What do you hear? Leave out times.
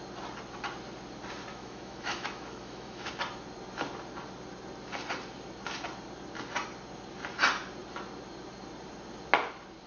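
Chef's knife dicing raw pork on a plastic cutting board.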